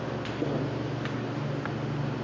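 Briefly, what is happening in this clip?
Table tennis balls being struck and bouncing.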